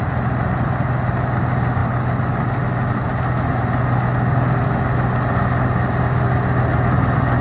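John Deere 330 combine harvester running steadily while cutting oats: a constant engine drone with a strong low hum, mixed with the noise of the working header and threshing machinery, growing slightly louder as it comes closer.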